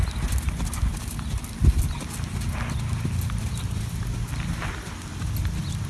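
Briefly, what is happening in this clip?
Hoofbeats of a horse trotting under a rider on sand arena footing, over a steady low rumble.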